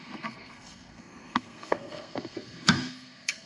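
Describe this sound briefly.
Hand tools clicking and knocking on metal while the drain plug is worked loose from the back of the sprayer engine's 1:6 gear reducer: irregular single clicks.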